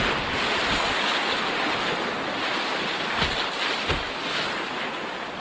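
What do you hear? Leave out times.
River rapids rushing and splashing around a kayak's hull, with wind on the microphone. A few brief low thumps stand out.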